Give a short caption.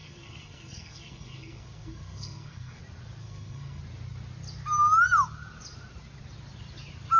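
Male Asian koel calling.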